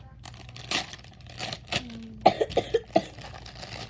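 Plastic packaging crinkling and rustling as a slime package is opened by hand, with a quick run of four or five short, loud bursts about two seconds in.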